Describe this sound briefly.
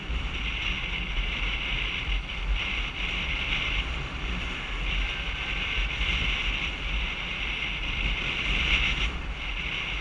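Wind rushing over the microphone of a moving motorcycle, with the bike's engine and tyres running underneath.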